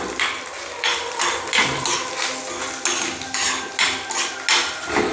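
Steel spoon stirring whole spices in ghee in a small black iron kadai, scraping and clinking against the pan in irregular strokes about two a second.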